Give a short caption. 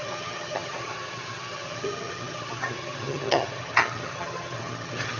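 Steady hum of an unseen electric motor or fan, with a faintly wavering tone.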